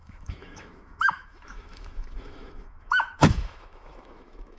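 A single shotgun shot about three and a half seconds in, fired at a fox: one sharp blast, the loudest thing here, with a low boom trailing after it. Before it come two short, high yelps from a hunting dog, about two seconds apart.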